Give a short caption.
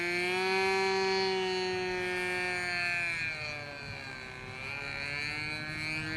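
OS 55AX two-stroke glow engine of a U Can Do 46 RC aerobatic plane running in flight, its note wavering.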